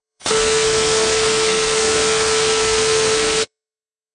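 The end of a censor bleep that covers speech, then about three seconds of loud white-noise static with a steady hum inside it, which cuts off suddenly into silence.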